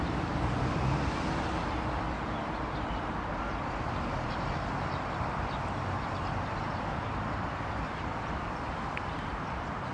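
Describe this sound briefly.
Steady background rumble of distant road traffic, with no distinct events standing out.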